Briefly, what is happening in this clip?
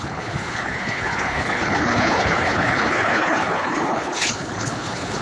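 A car passing on a wet road.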